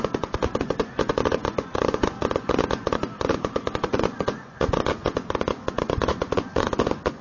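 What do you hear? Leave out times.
Fireworks barrage: a dense, continuous crackle of many rapid bursts that starts abruptly and keeps up without a pause.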